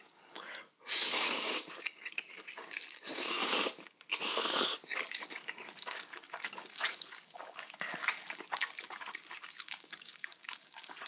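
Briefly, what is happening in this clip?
Close-miked eating of cold spicy noodles.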